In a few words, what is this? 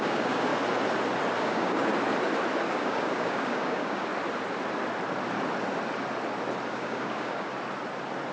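river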